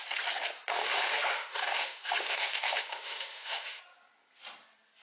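Dry sand being scooped and poured from a plastic tub, a gritty scraping and rustling in several bursts, dying away after about four seconds to a couple of faint short sounds.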